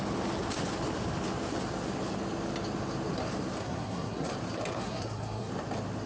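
Engine of a tracked over-snow vehicle running steadily, with no revving, and a few sharp clicks and knocks scattered over it.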